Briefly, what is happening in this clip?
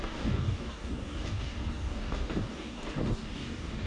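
2021 Trek Slash 7 mountain bike riding fast down a dirt flow trail, heard from a camera on the bike or rider. A steady rushing noise runs throughout, with the bike's frame and chain clattering and knocking over bumps.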